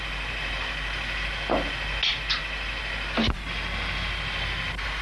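A few short knocks and clicks over a steady background hiss: a dull thud nearly one and a half seconds in, a sharp click just after it, and another thud around three seconds in.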